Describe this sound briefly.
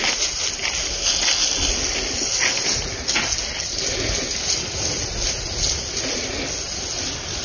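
Water from a hose spraying onto freshly laid concrete block walls to wet the new masonry and its still-damp mortar: a steady hiss of spray with irregular spatters against the blocks.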